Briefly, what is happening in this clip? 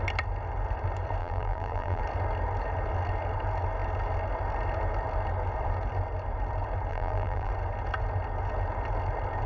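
Steady wind rumble and road vibration picked up by a handlebar-mounted GoPro Hero 4 on a moving bicycle, with a few sharp clicks scattered through it.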